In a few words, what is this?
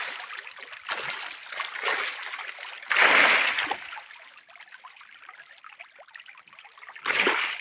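fish splashing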